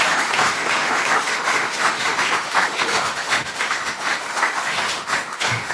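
Audience applauding steadily in a room.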